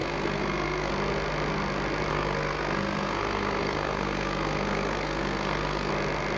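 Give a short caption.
Aquarium air pump running with a steady hum that pulses evenly, over a constant hiss.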